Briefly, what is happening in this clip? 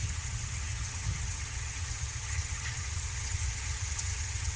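Steady rain in a thunderstorm, heard as an even hiss over a low rumble.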